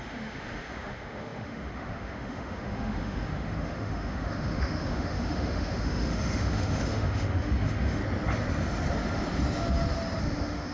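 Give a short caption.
Bombardier Flexity 2 light-rail tram running past close by on street track.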